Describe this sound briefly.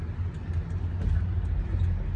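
Low, steady rumble of road traffic.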